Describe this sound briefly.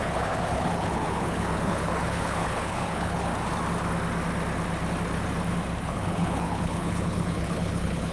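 Diesel engine of a rear-loader garbage truck running steadily at the curb.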